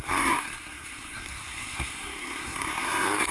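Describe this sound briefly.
Dirt bike engine heard through a helmet-mounted camera while riding a rough dirt trail, revving up and easing off repeatedly as the rider works the throttle. Frequent short knocks and rattles come from the bike bouncing over the bumpy ground.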